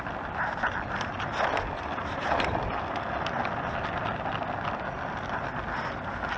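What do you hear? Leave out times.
Oxelo Town 9 EF kick scooter rolling on asphalt: a steady rumble of the wheels on the road with many small scattered rattles and clicks.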